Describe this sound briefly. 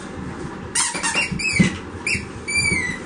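Squeaky dog toys squeaking several times in short, high-pitched squeals that slide down slightly in pitch, as French Bulldog puppies bite and chew them.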